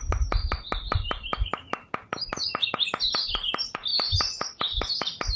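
Birds chirping over a steady, fast ticking of about six ticks a second, with a few dull low thuds in between.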